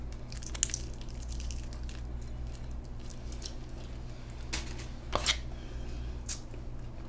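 Crinkling and clicking of a plastic condiment packet and food packaging being handled while mustard is squeezed onto a croissant. The crinkles come in short bursts, the strongest about five seconds in, over a steady low hum.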